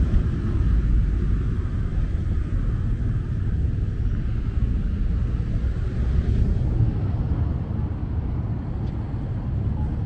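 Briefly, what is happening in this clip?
Highway traffic passing, a steady low rumble of engines and tyres.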